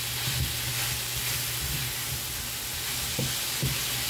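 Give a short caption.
Sliced smoked turkey sausage sizzling steadily in a frying pan, stirred with a spatula.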